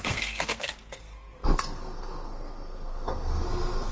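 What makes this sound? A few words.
crushing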